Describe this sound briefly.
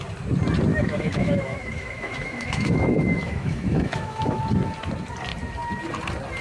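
Indistinct voices of several people talking, with scattered knocks and footsteps on wooden jetty boards. A few long, steady, high whistling tones sound, one after another.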